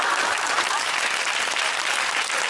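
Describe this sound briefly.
Applause.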